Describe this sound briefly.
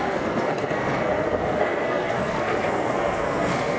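R-32 subway car running on the rails, heard from inside the front of the car: a steady loud rumble with scattered clicks of the wheels and faint steady tones above it.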